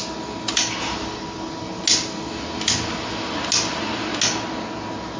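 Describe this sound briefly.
Toggle switch on a handheld RC transmitter flipped back and forth, about eleven sharp clicks at uneven intervals; each flip of the channel switch turns the LED lights on or off. A faint steady hum runs underneath.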